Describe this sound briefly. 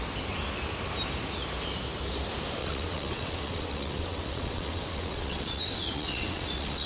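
Outdoor ambient noise, a steady low rumble.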